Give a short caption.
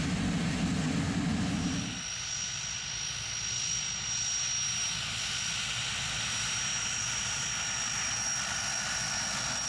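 Pilatus single-engine PT6A turboprops taxiing: first a PC-12, a steady turbine whine over propeller drone.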